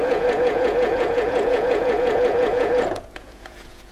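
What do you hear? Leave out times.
Electric domestic sewing machine stitching a seam on a short stitch in three runs, starting and stopping between them as the fabric is turned around a curve.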